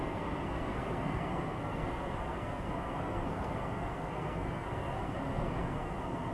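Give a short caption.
Steady road noise inside a car's cabin cruising at about 70 mph: tyre rumble, engine drone and wind, holding even throughout.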